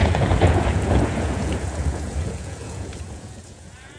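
Thunder rumbling over a steady hiss of rain, starting suddenly and fading away over a few seconds.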